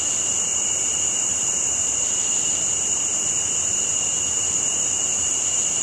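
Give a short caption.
Steady high-pitched insect chorus, an even chirring at two high pitches that never breaks or changes.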